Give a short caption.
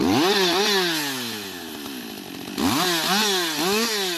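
Husqvarna 560 XP two-stroke chainsaw bucking fallen logs, its engine revving up and down again and again as the throttle is worked through and between cuts.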